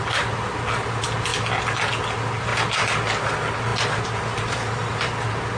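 Snack packaging being opened and handled, giving scattered crinkles and crackles. The sharpest comes about half a second in and a quick cluster follows around two and a half seconds in.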